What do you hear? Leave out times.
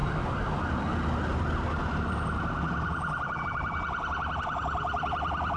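UK fire engine sirens. A wail sweeps down and switches to a fast yelp.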